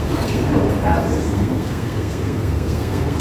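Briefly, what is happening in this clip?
Restaurant background of indistinct voices over a steady low hum.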